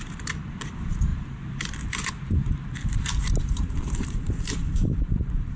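Handling noise of an expansion-joint strip being worked in along a concrete wall among rebar and wire mesh: scattered light clicks and clinks, with a few heavier knocks about halfway through, over a low rumble.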